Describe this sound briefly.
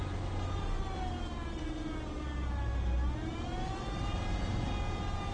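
Chevrolet Niva moving in reverse over the engine's low drone.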